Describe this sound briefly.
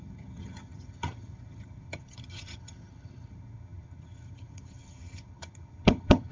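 Trading cards and a clear plastic card holder being handled by hand: faint rubs and clicks over a low steady hum.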